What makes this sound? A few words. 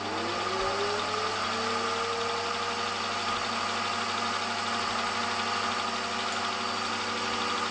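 slitting saw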